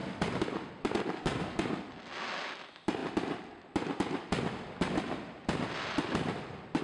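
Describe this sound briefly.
Aerial firework shells bursting in a dense barrage.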